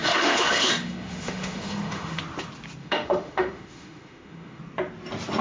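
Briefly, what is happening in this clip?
Knocks and scraping as a 10-inch belt-grinder contact wheel is handled and fitted onto the grinder's metal tool arm.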